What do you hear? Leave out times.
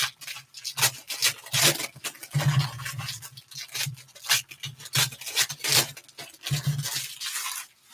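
Foil wrappers of Panini Contenders baseball card packs being torn open and crumpled by hand.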